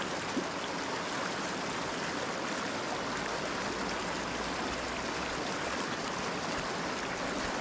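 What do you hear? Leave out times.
River rapids rushing, a steady, even noise of fast water.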